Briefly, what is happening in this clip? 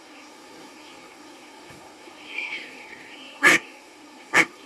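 Domestic ducks quacking.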